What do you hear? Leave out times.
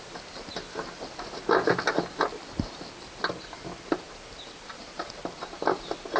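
Irregular clicks, taps and light scraping of a steel bracket and its bolts being worked against a truck bed under a rubber bed mat, as the bolts are fitted down into holes in the bed.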